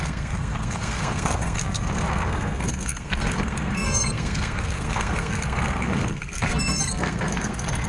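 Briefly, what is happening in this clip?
Mountain bike descending fast on steep dirt trail: wind rumbling heavily on the microphone over a constant clatter and rattle of the bike and its tyres on the ground.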